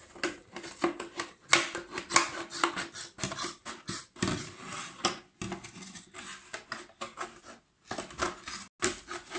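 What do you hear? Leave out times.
Scissors cutting through the wall of a plastic fabric-softener bottle: a continuous run of short crunching snips with brief pauses.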